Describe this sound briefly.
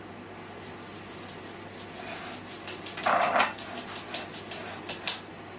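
Dried herbs shaken out of a small packet into a glass jar.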